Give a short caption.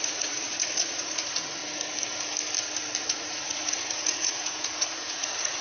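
N-scale KATO model train, a DF200-7000 diesel locomotive hauling 77 series passenger cars, running on curved model track. Its motor whine and wheel hiss grow louder as it approaches and passes, with a quick run of clicks from the wheels crossing the rail joints.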